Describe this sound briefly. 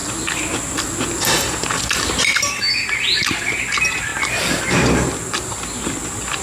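Metal spoon and fork clinking and scraping against a ceramic plate while someone eats, in scattered sharp clicks.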